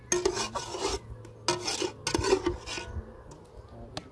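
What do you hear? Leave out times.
Metal ladle scraping against the bottom and sides of a metal cooking pot as stew is scooped out onto a metal plate. It comes in several short rasping strokes.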